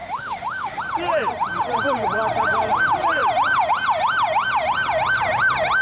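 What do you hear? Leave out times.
Police vehicle siren in a fast yelp.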